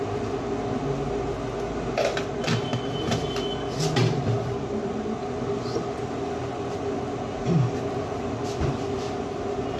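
Steady mechanical hum in a kitchen, with a few sharp clicks and knocks about two and a half to four and a half seconds in as a plastic container and its lid are handled.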